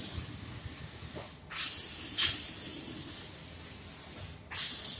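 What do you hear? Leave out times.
Automatic spray gun of a furniture spray-painting machine hissing as it sprays a finish coat.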